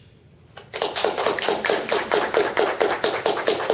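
A small audience applauding at the end of a speech, starting about a second in after a short pause, with distinct claps coming about seven a second.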